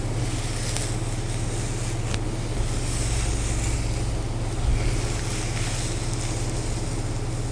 Sound effects > Human sounds and actions
I run my fingers through my long hair to get that petting sound